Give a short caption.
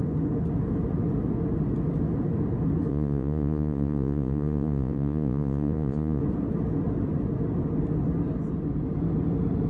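Steady cabin noise of a jet airliner in cruise: the even, deep drone of the engines and airflow heard inside the cabin by a window seat.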